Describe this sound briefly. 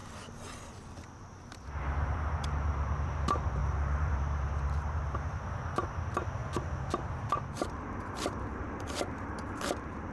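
Large knife chopping onions on a wooden cutting board.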